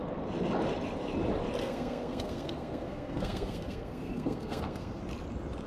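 Wind on the microphone and lapping water, with a hooked fish splashing at the surface beside the kayak as it is reeled in on a light spinning rod. The splashes come as short scattered sounds, mostly in the second half.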